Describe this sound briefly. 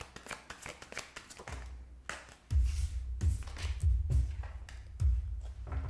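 Tarot cards being shuffled by hand and laid down on a wooden table: a steady run of quick papery clicks and rustles, with soft thuds as the deck and cards are handled.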